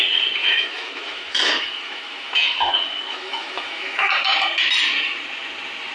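Metal perforated spatula knocking and scraping against a metal kadhai while stirring masala frying in oil. There are single sharp clinks about a second and a half and two and a half seconds in, then a quick run of four clinks between four and five seconds in.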